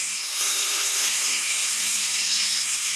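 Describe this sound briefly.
Angle grinder and rotary tool grinding a steel knife blank: a continuous high grinding hiss of the abrasive wheel on steel.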